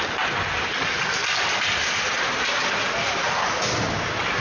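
Ice hockey play on a rink: skates scraping the ice, with repeated knocks and thuds of sticks, puck and bodies against the boards.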